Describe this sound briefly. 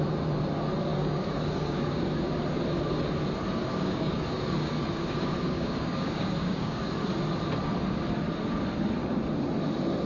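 Steady, loud vehicle rumble with a low hum.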